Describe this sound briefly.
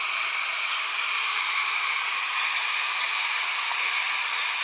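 Coal-fired vertical-boiler model steam locomotive.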